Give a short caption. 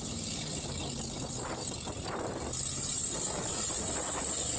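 Pickup truck engine running hard under load as the truck pushes through a mud bog pit.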